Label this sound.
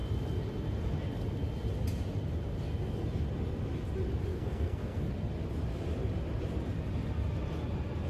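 escalator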